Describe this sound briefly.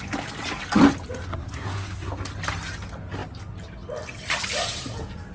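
Water poured from one plastic bucket into another, trickling and splashing onto wet concrete, with several sharp knocks from the buckets being handled.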